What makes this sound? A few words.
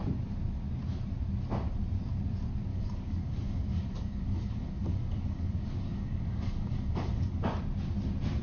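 knife chopping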